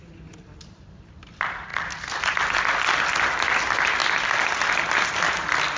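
Audience applauding, breaking out suddenly about a second in and then keeping up a steady, dense clatter of claps.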